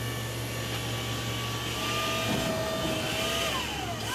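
Hyster forklift driving up, its motor whining steadily, the whine dipping and then rising in pitch about four seconds in. Under it a low steady hum drops away about halfway through.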